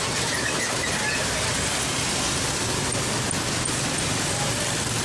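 Busy street ambience: a steady rumble of passing traffic mixed with the chatter of a crowd.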